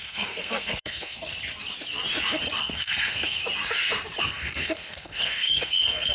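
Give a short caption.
Chickens clucking, with a continuous high chirring underneath.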